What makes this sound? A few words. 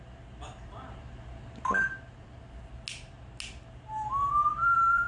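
parrot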